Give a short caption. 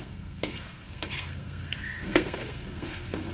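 Metal spatula scraping and clacking against a metal wok as frog meat and turmeric shoots are stir-fried, over a steady sizzle.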